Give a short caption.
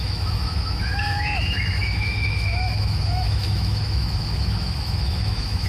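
Steady high drone of night insects such as crickets, over a low rumble.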